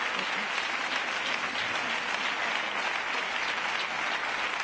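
Studio audience applauding a punchline: dense, steady clapping that holds at an even level throughout.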